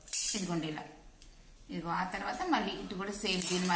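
Tailor's scissors closing once with a sharp metallic snip through a fabric piping strip, about a third of a second in.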